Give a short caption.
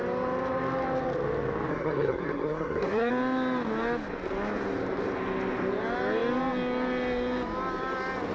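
Snowmobile engines running hard.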